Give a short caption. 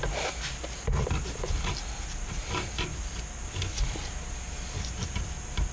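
Workbench handling noises: a rag rubbing over a clamped knife handle and spring clamps being shifted, with a few sharp knocks.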